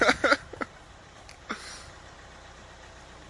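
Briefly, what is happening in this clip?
Winch engine of a slingshot bungee ride running with a steady low hum while the bungee cords are tensioned.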